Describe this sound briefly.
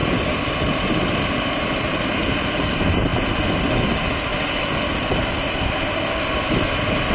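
Diesel truck engine of a truck-mounted Putzmeister concrete boom pump, running steadily to drive the hydraulics as the boom unfolds, with a faint steady whine on top.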